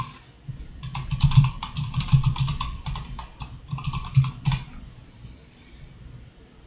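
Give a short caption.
Typing on a computer keyboard: quick runs of keystrokes.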